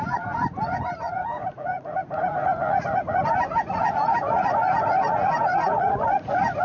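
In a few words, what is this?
goose flock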